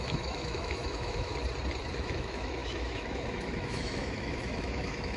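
City street traffic: vehicle engines running with a steady low rumble, over an even background hum of the street.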